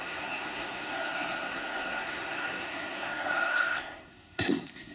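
Embossing heat tool blowing hot air to melt clear embossing powder: a steady rush of air with a steady whine. It is switched off about four seconds in and the whine drops away, followed by a single knock.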